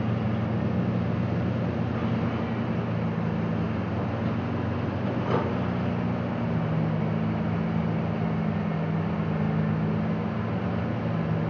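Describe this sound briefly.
Diesel engine of a Komatsu PC2000 mining excavator running steadily under load as it digs and swings.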